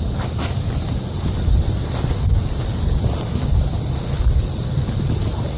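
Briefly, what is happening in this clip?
Steady chorus of insects, a high continuous buzz, with now and then the rustle and crunch of footsteps through undergrowth and leaf litter.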